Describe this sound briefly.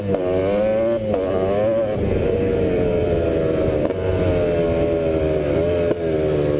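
1986 Honda ATC250R's two-stroke single-cylinder engine being ridden hard.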